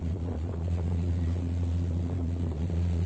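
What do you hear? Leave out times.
Small wooden ferry boat's engine running steadily at cruising speed, a constant low drone, with the wake rushing and wind buffeting the microphone.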